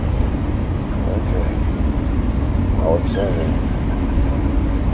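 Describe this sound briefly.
Steady low rumble of a car heard from inside its cabin.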